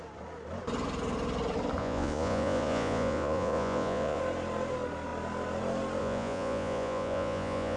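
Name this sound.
leaf blower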